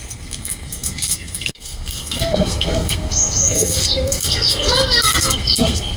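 A large purple yam being sliced against a boti blade, a crisp cutting and scraping that starts about one and a half seconds in, with small birds chirping in the background.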